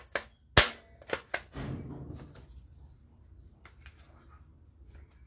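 Plastic clicks and rattles from a toy foam-dart shotgun being handled and loaded: several sharp clicks in the first second and a half, a short scrape about two seconds in, then a few faint taps.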